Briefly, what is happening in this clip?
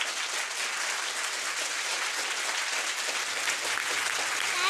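Studio audience applauding steadily through the whole stretch.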